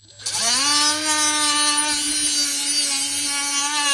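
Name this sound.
angle grinder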